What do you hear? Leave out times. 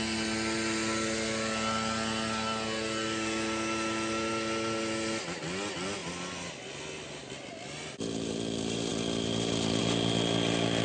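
Backpack leaf blower engine running at high throttle with a steady note.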